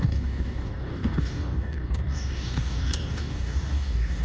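Steady low road and engine rumble heard from inside a moving vehicle, with a few faint clicks.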